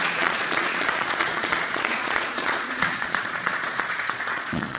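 A group of people applauding, many hands clapping densely together, tapering off near the end.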